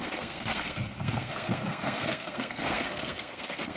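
Packing paper rustling and crinkling as items are handled and unwrapped, with a few light knocks.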